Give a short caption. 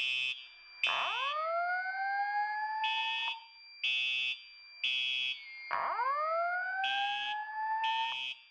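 Simplex 4901-9820 fire alarm horn sounding in a three-pulse temporal pattern, together with the Simplex voice evacuation message from a speaker. The message plays two slow rising sweep tones and some steady tones.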